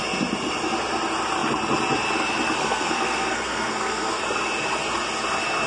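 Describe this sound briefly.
Corded electric hand mixer running steadily, its beaters churning through a pot of mashed bananas to beat them down fine, with a faint steady high whine from the motor.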